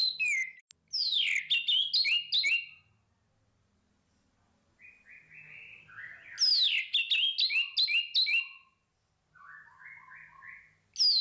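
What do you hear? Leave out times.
Orange-headed thrush singing in four loud bursts of rapid, high whistled notes, each note sweeping downward, with softer, lower chirping phrases in the pauses.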